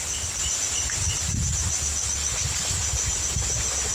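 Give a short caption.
Insects calling in the grass.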